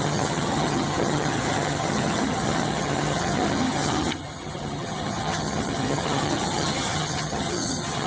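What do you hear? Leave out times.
Noodles, meat and vegetables sizzling on a large round flat-top griddle as they are stir-fried, a steady frying hiss.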